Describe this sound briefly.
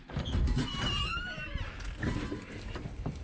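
A house's front door being unlatched and opened: several handling knocks.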